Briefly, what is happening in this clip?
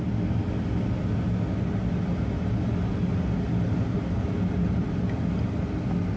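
Steady mechanical hum over a pot of soup boiling on the stove.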